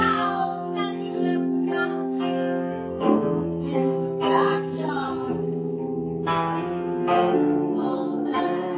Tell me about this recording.
As a company to the exhibition of Fred Martin, the fabulous CALL ME UP! are playing their most beloved evergreens. The neighbours don't like it. We do!!!